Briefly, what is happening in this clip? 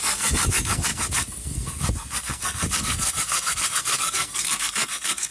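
Garlic being grated by hand.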